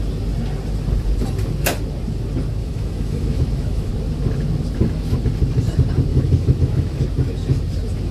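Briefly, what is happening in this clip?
Melbourne E2-class tram running along the street, heard from inside the passenger cabin: a steady low rumble from the wheels on the rails and the running gear.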